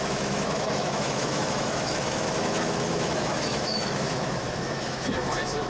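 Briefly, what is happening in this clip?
Inside a Volvo B10BLE single-deck bus under way.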